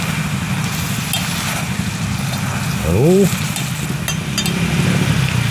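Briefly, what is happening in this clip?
Small fish and spice paste being stirred with a spoon in a pot of hot oil: wet mixing with a faint sizzle and a few light clinks of the spoon against the pot.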